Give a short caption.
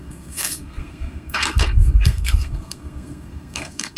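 Small plastic clicks and rustles from LEGO minifigure pieces and their packaging being handled.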